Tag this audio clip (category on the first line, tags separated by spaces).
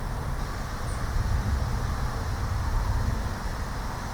Soundscapes > Nature
natural-soundscape nature alice-holt-forest soundscape meadow phenological-recording raspberry-pi field-recording